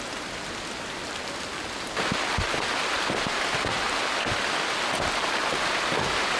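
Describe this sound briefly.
Steady rain with heavy single drops ticking.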